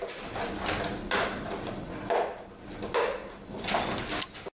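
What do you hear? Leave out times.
Puppies scuffling and playing on a tile floor.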